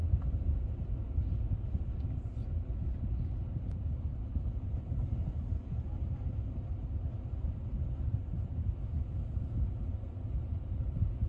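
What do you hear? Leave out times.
Car driving on city streets.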